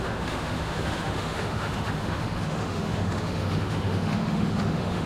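Boat engine running steadily underway with a low, even hum, over wind and water noise.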